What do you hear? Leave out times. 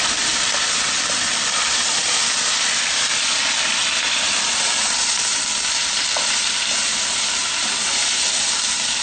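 Ground meat and bacon frying in a hot cast-iron Dutch oven: a steady, dense sizzle, with a few faint clicks.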